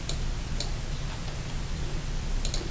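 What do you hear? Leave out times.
Several sharp computer mouse clicks over a low steady hum.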